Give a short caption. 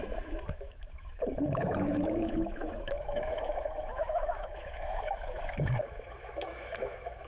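Muffled underwater sound in a swimming pool: swimmers' bubbles and gurgling water.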